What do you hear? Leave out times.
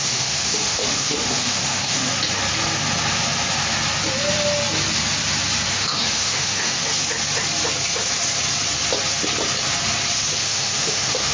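Vegetables and meat sizzling in a hot wok while a metal ladle stirs and turns them: a steady frying hiss with four sharp clinks of the ladle against the wok.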